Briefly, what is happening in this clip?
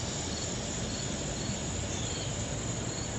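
A steady high insect trill.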